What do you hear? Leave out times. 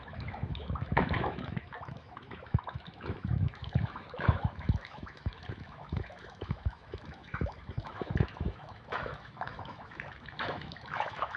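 Water in a concrete catfish pond splashing and sloshing as a crowd of catfish thrash at the surface. The splashes come irregularly.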